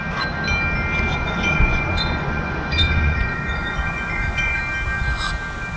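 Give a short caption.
Wind chimes ringing.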